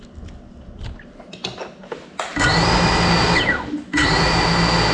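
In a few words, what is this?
drone motors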